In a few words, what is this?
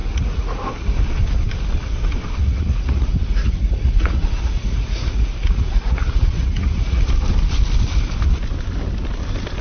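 wind noise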